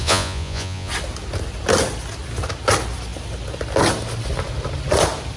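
About half a dozen light knocks and scrapes of handling, spaced unevenly a second or so apart, over a low steady room hum.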